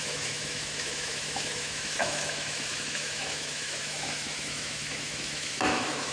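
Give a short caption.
Chopped onions, green chillies and green garlic sizzling steadily in hot oil as they are lightly fried in a pan.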